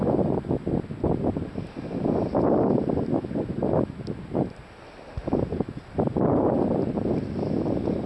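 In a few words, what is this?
wind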